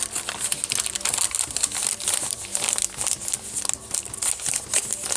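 Paper bag being opened and handled by hand: irregular crinkling and rustling of paper, many short crackles close together.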